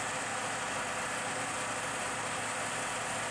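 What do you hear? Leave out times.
Heavy diesel engine running steadily.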